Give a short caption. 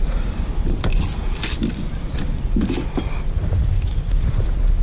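Irregular clicks, clinks and rattles of fishing gear and the landing net as a fish is handled and unhooked in the net, over a steady low rumble.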